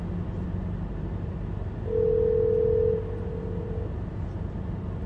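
A phone's ringback tone on speakerphone: one steady two-second ring, about one and a half seconds in, while the call to the dad waits to be answered. Under it runs the steady low rumble of the car cabin.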